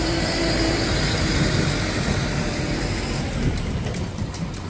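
Tractor engine running, its sound dropping off about four seconds in, with a few sharp clicks near the end.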